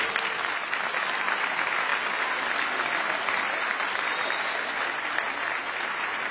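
Audience applauding: a dense, steady round of clapping that breaks out suddenly at the start.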